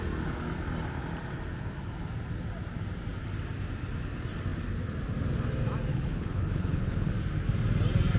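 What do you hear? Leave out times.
Busy street sounds: motorcycles and other traffic passing close by, with people's voices.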